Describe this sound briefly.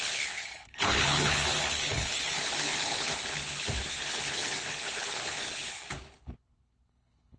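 Cordless power tool spinning a socket on an extension, backing out the bolts that hold up a Jeep Wrangler YJ's fuel tank.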